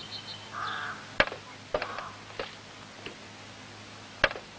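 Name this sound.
horse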